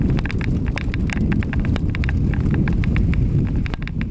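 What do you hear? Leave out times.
Mountain bike riding fast over a rough dirt trail, heard through a handlebar-mounted camera: a loud, continuous low rumble of tyres and frame over the bumpy ground, with many sharp rattling clicks from the bike and mount.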